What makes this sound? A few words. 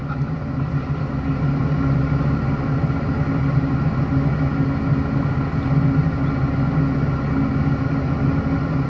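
vehicle engine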